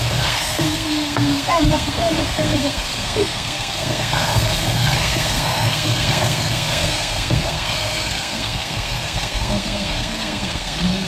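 Oil and spices sizzling steadily in an aluminium kadhai over a wood fire, with a metal ladle stirring in the pan during the first part.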